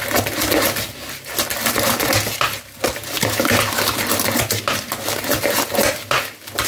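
A coil spring whisk beating a wet mixture of grated potato, carrot and egg in a bowl: quick, irregular scraping and clicking of the wire against the bowl, easing off briefly about three seconds in.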